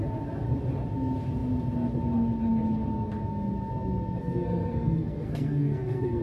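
Kawasaki C151 metro train heard from inside the carriage while running, with a steady rumble and a constant high whine. A lower electric-motor tone falls steadily in pitch as the train slows toward a station.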